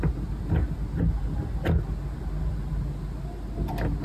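A few faint clicks of component leads and wires being pressed into a solderless breadboard's contacts, the sharpest about two seconds in.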